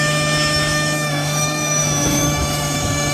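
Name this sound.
truck engine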